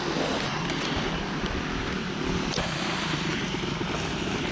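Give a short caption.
Dirt bike engine running, with wind on the microphone.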